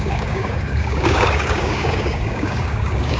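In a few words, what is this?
waves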